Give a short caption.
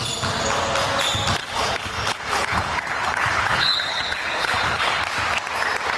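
A basketball bouncing on a gym floor in repeated, irregular thuds, with people talking in the background.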